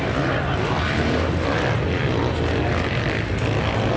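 Motocross bike engines running and revving on the track, a steady mix of several bikes at once.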